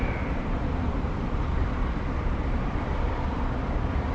Calais, ferry docks
Calais, parking facing the ferry docks. Zoom H2.